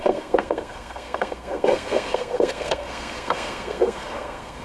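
Socket wrench on a flexible extension clicking and knocking against metal engine parts as it is worked onto an awkward engine-cover bolt: a string of irregular light clicks.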